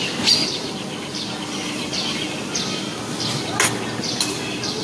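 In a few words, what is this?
animal calls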